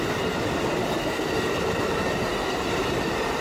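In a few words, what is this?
train horn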